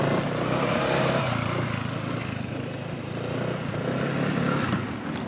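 Motor scooter engine running steadily as the scooter is ridden, with a few sharp clicks near the end.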